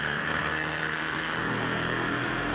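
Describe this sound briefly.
Sky Hawk 66cc two-stroke bicycle engine running as the bike rides along, its pitch rising and falling with the throttle.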